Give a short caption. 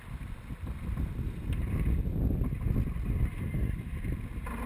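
Wind buffeting the microphone over water rushing along the hull of a sailing yacht under way, the rumble surging and easing in gusts.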